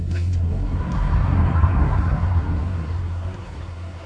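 A low, steady rumbling hum, with a swell of hiss that builds about a second in and fades toward the end.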